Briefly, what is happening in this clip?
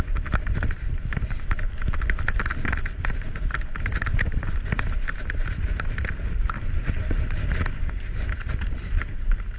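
Wind buffeting the microphone of a camera on a moving bicycle, a steady low rumble mixed with road and tyre noise.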